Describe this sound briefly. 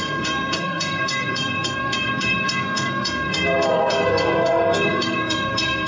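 A railroad grade-crossing bell rings fast and steadily while an approaching freight locomotive's air horn sounds a series of chord blasts. The blasts grow longer and louder as the train nears.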